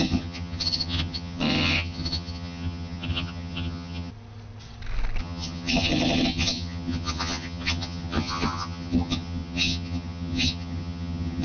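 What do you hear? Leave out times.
Salad-making sounds in a kitchen.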